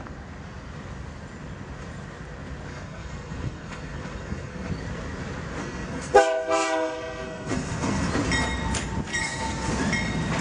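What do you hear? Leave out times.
BNSF freight train with GE C44-9W diesel locomotives approaching and passing.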